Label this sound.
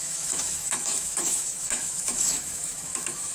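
spoon stirring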